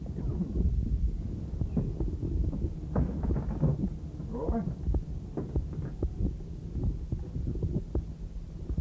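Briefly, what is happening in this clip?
Irregular low rumbling and thumping of a microphone being handled on a tape recording, over a steady electrical hum, beginning with a sharp click.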